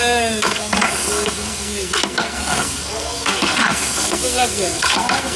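A long-handled metal spatula stirring thick rice khichuri in a large aluminium pot, scraping and knocking irregularly against the pot, while the steaming rice sizzles.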